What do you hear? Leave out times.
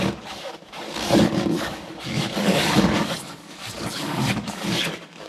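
New rubber inner tube being worked by hand into a tractor tire casing: rubber rubbing and scraping against rubber in irregular strokes.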